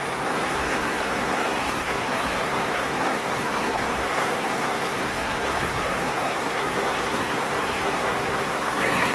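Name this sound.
river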